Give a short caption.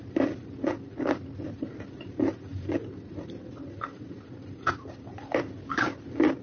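Close-up crunching and chewing of chalk coated in a wet paste: crisp, irregular crunches that come in quick runs of bites.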